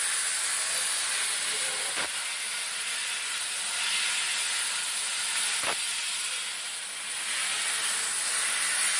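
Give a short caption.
MultiPro LCM 2500 laser cutting machine cutting steel sheet.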